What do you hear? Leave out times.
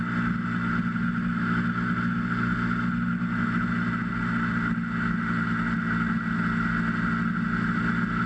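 KTM 125 Duke's single-cylinder four-stroke engine running at a steady cruising speed under wind and road noise. The engine note stays level throughout, with no revving or gear changes.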